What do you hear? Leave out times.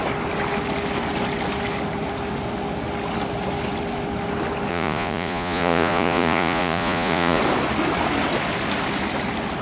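A motor vessel's engine drones with a steady, constant hum over wind and lapping river water.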